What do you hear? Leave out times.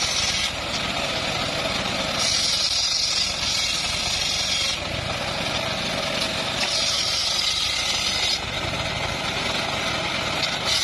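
Homemade engine-driven circular table saw ripping timber planks.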